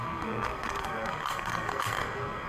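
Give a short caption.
A 3x3 Rubik's cube being turned fast by hand, its plastic layers clicking in quick, irregular runs.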